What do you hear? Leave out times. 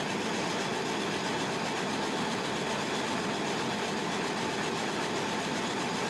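Aillio Bullet induction coffee roaster running mid-roast: steady drum and fan noise.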